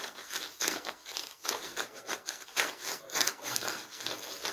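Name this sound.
phone handling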